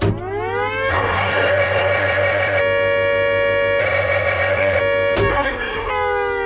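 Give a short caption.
Small twin-headed electric siren on a siren test run from a GEC air raid siren control panel.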